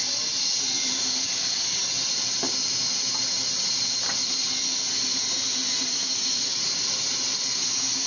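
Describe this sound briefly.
Large wood-cutting band saw running, its blade sawing lengthwise through a log fed by hand, a steady high-pitched hiss and whine that holds the same throughout.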